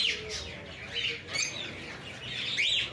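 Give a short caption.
Many caged small parrots, cockatiels and lovebirds, chirping and calling together.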